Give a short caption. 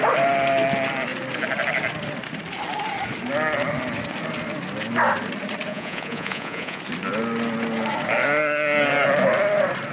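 A large flock of sheep on the move, bleating again and again. The wavering calls come one after another and sometimes overlap.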